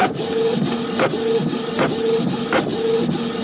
Sound effects > Objects / House appliances
canon pixma print colour1
Recording of a Canon Pixma TS3720 all-in-one printer. To get this recording, the microphones were placed inside the edge of the printer. Then we set the printer off. Do not attempt this yourself without an expert assisting you, as I had a printers expert with me when setting this up.
ASMR, Canon, Canon-Pixma, computer, ink-jet, Inkjet, mechanical, nk-jet, nostalgia, office, Pixma, printer, printing, robot, technology, work